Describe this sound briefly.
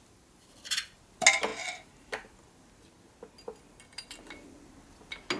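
Metal tools and parts clinking and clattering as an external hone is fitted and oiled on a lathe: scattered light clicks.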